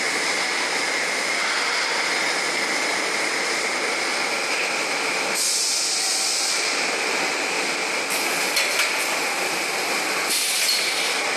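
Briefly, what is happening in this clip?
Servo-driven tissue packing machine running: a steady mechanical clatter with a constant high whine.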